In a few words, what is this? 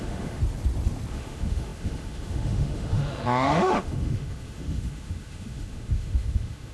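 rain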